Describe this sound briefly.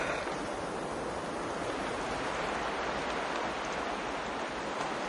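Shallow stream running over gravel, a steady rushing of water that grows gradually louder as it fades in.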